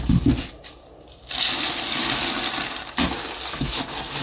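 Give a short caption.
Wet smiley-face scrub sponge rubbed and squeezed against a sink basin, working cleaning powder into a foamy paste: gritty scrubbing and squishing in bursts with brief pauses.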